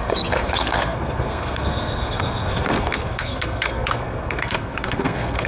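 Sharp clicks and knocks of metal from working at the lid of a gallon paint can, thickest in the second half. A few birds chirp in the first second.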